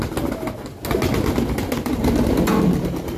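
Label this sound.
pigeon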